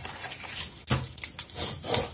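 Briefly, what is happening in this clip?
Bone folder rubbed and scraped along cardstock to crease the folds of a paper box, in irregular strokes of varying length, with paper rustling as the card is pressed flat.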